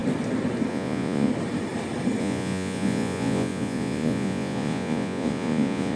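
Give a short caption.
Express train coaches passing close by at speed: a steady rumble of wheels on rail with some clickety-clack.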